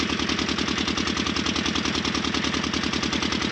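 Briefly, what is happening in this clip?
Small boat engine running steadily under way, a rapid, even knocking close by.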